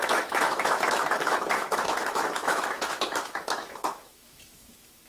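A small group of people applauding, the clapping dying away about three and a half seconds in.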